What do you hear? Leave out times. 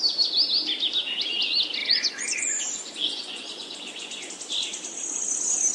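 Birds singing.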